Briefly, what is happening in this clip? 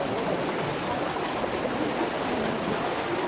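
Steady rushing of a stream flowing through a narrow rock gorge, with no single event standing out.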